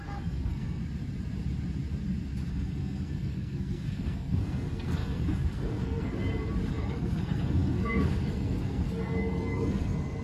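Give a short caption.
Tram running on its rails: a steady low rumble of the car and wheels.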